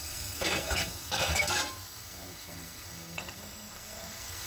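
A spoon stirs a small glass mug of saffron steeping in boiling water, with a quick run of clinks and scrapes against the glass in the first two seconds. After that a steady low sizzle comes from chopped onions cooking dry in a pan on a gas burner, with one light tick midway.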